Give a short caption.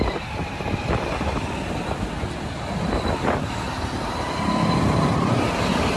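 Road traffic noise from motorcycles and other vehicles moving along a highway.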